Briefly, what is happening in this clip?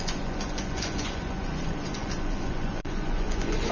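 Black-winged starling (jalak putih) flapping its wings inside a wire bird cage in short bursts.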